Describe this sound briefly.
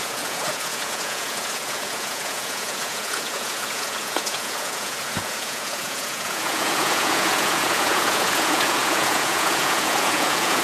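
Steady rush of a rain-swollen woodland stream running over rocks.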